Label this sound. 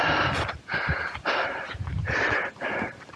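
breathing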